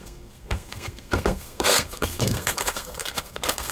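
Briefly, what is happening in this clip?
Foil trading-card pack wrapper and its box packaging crinkling and tearing in quick, irregular bursts as a Topps Tier One baseball box is unwrapped by hand, with cards and cardboard being handled.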